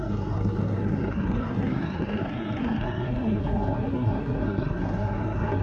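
Small outboard motor on an inflatable dinghy running steadily under way, with the wash of water along the hull.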